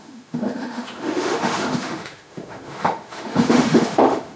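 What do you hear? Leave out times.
Rustling and scraping as packed items are handled in a cardboard box: the fur-covered flap of a knapsack dragged against the cardboard.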